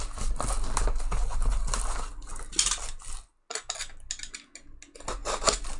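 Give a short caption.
Plastic and foil wrapping being torn and crinkled by hand as a trading card box and its packs are opened, with cardboard and cards rustling. The crinkling comes in irregular spells with a few short pauses.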